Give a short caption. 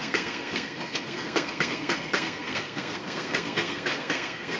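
Coal hopper wagons rolling past, their wheels clicking steadily over the rail joints with a continuous rumble and rattle.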